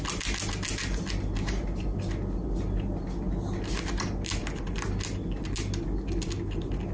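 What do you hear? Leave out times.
Eurasian red squirrel gnawing open pine nuts, cracking the shells with its teeth.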